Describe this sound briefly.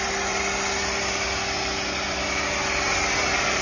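Pressure washer running a foam cannon, spraying snow-foam soap: a steady pump hum with spray hiss.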